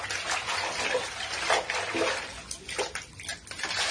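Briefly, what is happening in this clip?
A hand stirring and swishing wet Indian almond (ketapang) leaves in a plastic bucket of water, with uneven splashing and sloshing, as salt is mixed in to make a brine soak.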